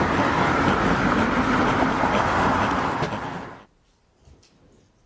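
Steady road and vehicle noise from recorded footage played over lecture-hall speakers, cutting off abruptly about three and a half seconds in. After it, faint room tone with a few soft clicks.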